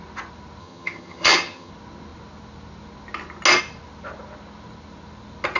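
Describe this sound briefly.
Small clear plastic mini-figure boxes clicked one at a time into a clear plastic display stand.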